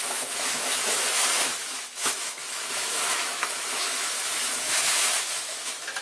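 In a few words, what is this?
bubble wrap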